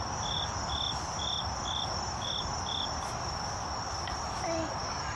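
Crickets chirping outdoors: one steady high trill, with a second cricket's short chirps repeating about twice a second until they stop about three seconds in.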